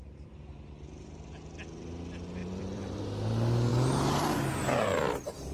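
Diesel truck engine pulling hard, blowing black smoke, as the truck approaches and passes close by. Its note climbs in pitch and gets louder, peaks as it goes past, then cuts back sharply a little before the end.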